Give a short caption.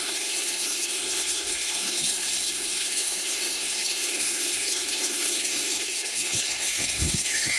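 Handheld electric angle grinder running against a metal pipe: a continuous high, hissing grind with a steady motor tone.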